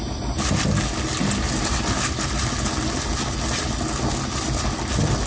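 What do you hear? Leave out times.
Water sounds from a pot of sliced potatoes in water on the stove, broken by a handful of sharp knocks.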